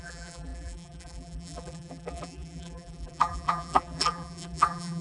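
Small screwdriver prying at a rusted, high-tension CV axle snap ring in its carrier-bearing bracket groove, metal on metal. A few faint ticks at first, then from about three seconds in a quick string of sharp metallic clicks, each with a short ring.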